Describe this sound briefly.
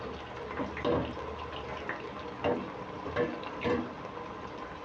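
Arrowroot sticks deep-frying in hot oil: a loud sizzle starts suddenly as they go in and slowly dies down, with scattered pops and crackles.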